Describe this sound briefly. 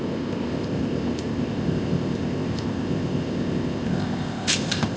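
Roasted chestnut shells being cracked and peeled by hand, with scattered crisp clicks and crackles of the brittle, charred shell breaking away, over a steady low hum.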